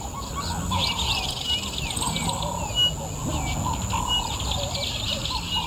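Several wild birds chirping and calling at once, short quick chirps and warbling notes overlapping, over a steady low background noise.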